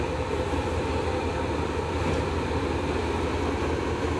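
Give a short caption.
A steady, loud mechanical drone with a low hum and a few constant tones above it, unchanging throughout.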